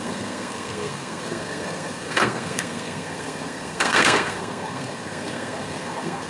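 A sharp knock about two seconds in, then a louder short clatter of several hits a second and a half later, over a steady background hiss inside a railway passenger carriage.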